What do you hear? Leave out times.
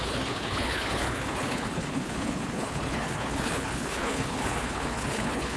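Passenger boat under way: a steady low engine rumble under the rushing, splashing churn of its wake along the hull, with wind on the microphone.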